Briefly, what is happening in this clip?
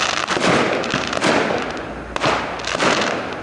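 Fireworks display.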